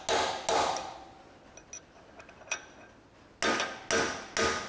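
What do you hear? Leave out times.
Hammer striking a steel drift to drive a wheel bearing onto the front hub housing of a John Deere 4WD tractor.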